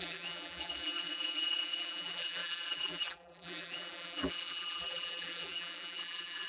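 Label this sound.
power tool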